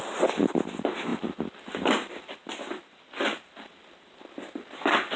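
Handling noise: a run of rustles, clicks and scrapes, with louder scuffs at the start, about two seconds in, about three and a half seconds in and near the end.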